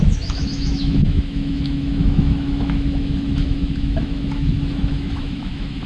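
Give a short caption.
Outdoor lakeside ambience: an uneven low rumble.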